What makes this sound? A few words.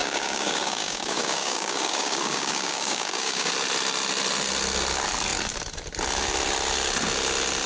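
electric knife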